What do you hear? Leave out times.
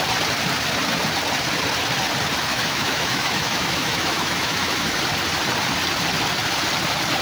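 Steady rush of river water pouring over rock ledges in a waterfall cascade.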